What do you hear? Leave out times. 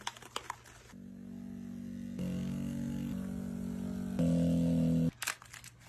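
Plastic or paper rustling and tapping as a tattoo station is set up.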